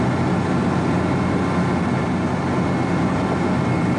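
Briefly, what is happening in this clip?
Diesel engine and whining drive of a Vögele Super 1800-2 crawler asphalt paver running steadily at high revs.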